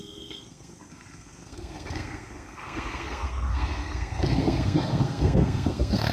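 Cars passing close by on the road. Their engine and tyre noise swells from about one and a half seconds in as two cars go past.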